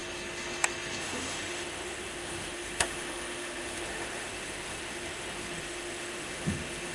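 Steady electrical mains hum with several constant tones, broken by two sharp clicks, one about a second in and a louder one about three seconds in, and a faint low thump near the end.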